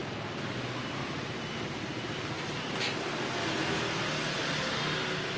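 A vehicle engine running steadily close by, a low constant hum over general street traffic noise, with a couple of faint clicks.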